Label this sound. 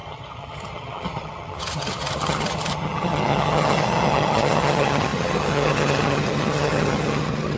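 train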